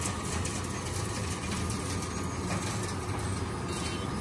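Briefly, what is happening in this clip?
Wirtgen W 120 CFi compact cold milling machine at work: its diesel engine running under load while the milling drum grinds up asphalt pavement, a steady heavy rumble and grinding.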